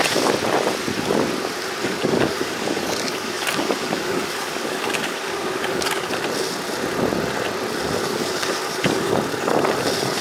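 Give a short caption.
Wind rushing over the microphone of a moving bicycle, mixed with the rolling noise of tyres on a paved path, a steady low hum and scattered small rattles.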